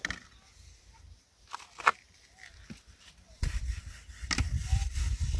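Plastic dishes, bowls and a basket lid knocking and clattering as they are washed by hand: a few separate knocks early on, then more frequent. Wind buffets the microphone from about halfway through.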